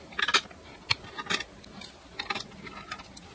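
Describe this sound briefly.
Scattered small clicks and ticks of a screwdriver loosening the screws of a motherboard's metal M.2 heatsink cover, as the cover is worked loose.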